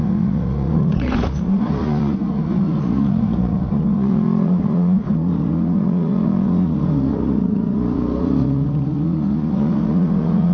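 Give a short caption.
Subaru flat-four engine in a VW Beetle, heard from inside the car on a drag-strip run at full throttle. Its pitch climbs and drops several times as it shifts up through the gears.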